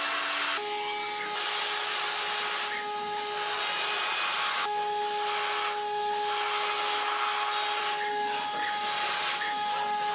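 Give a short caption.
Datron high-speed CNC milling machine cutting aluminium.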